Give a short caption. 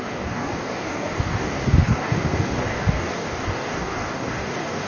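Small waves washing onto a sandy beach, with wind buffeting the microphone in a few low thumps.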